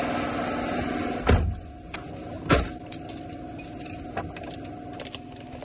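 Car keys jingling and clicking as a key is fitted into a car's ignition, after two sharp thumps a second or so apart, over a steady low hum.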